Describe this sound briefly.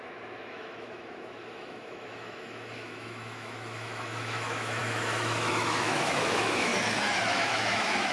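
A train passing at speed.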